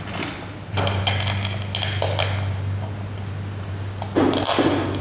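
Metal clinks and taps as a two-stroke bicycle engine's case and loose bolts are handled on a workbench, with a louder clatter about four and a half seconds in. A steady low hum runs underneath.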